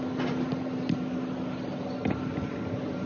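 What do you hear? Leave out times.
Soccer ball struck by a foot.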